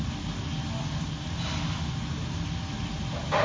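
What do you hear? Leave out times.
Commercial kitchen at work: a steady low rumble, with short clatters of utensils and cookware.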